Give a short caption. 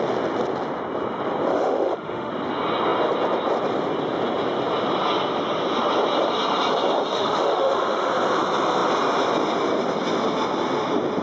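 Jet engine noise of a Boeing 777F freighter, two GE90 turbofans, passing low overhead on landing approach.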